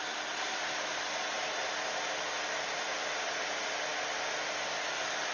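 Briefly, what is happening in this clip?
Cooling fans of a six-card ATI Radeon HD 5870 mining rig running flat out under full load.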